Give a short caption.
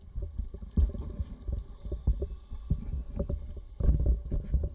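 Underwater sound picked up through a camera housing: a scuba diver's regulator breathing.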